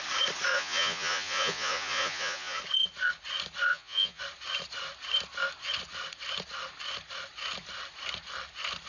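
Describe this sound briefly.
Bow drill in use.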